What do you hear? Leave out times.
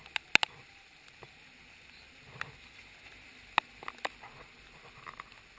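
Old Jeep going down a rough, overgrown trail.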